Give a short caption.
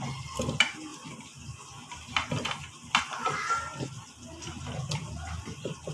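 Chunks of bottle gourd dropped by hand into thick cooked dal in a pressure cooker: a string of wet plops and splashes with small knocks.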